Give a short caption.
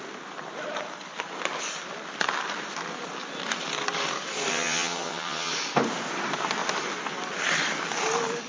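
Ice hockey skates scraping and carving across the ice of an outdoor rink, a steady run of swishes.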